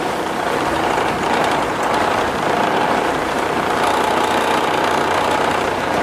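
Tour boat's engine running steadily under way, with a continuous drone that grows louder about a second in.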